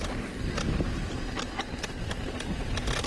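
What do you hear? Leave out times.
Wind rushing over the camera and knobby tyres rolling on a dirt trail as a Trek Session downhill mountain bike descends.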